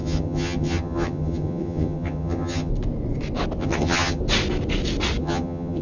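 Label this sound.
scraping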